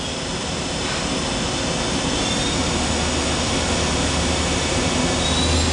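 Okuma MA-50HB horizontal machining center's CAT-50 spindle running at speed, humming steadily. The sound slowly grows louder as the speed override is raised above the programmed 4500 RPM, and a low hum comes in about halfway and strengthens near the end.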